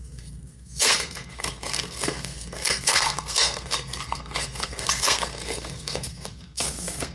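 Clear plastic sleeve crinkling and crackling as it is unfolded and opened by hand, in a string of sharp crackles, the loudest about a second in, with a short rustle near the end.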